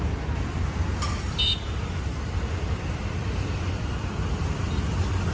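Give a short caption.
Street traffic noise: a steady low rumble of passing vehicles.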